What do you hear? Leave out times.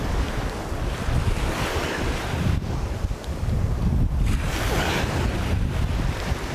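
Small surf breaking and washing up the beach in rising waves, with wind buffeting the microphone.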